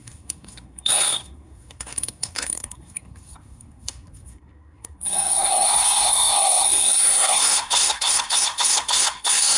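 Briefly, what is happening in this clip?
Cordless drill with a twist bit boring a small hole through a wooden strip.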